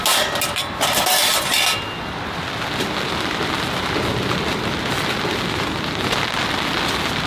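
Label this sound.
rain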